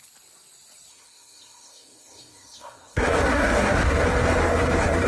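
A few faint, high bird chirps over quiet outdoor background. About three seconds in, the sound cuts abruptly to a motorcycle under way: steady engine rumble and heavy wind rushing over the microphone.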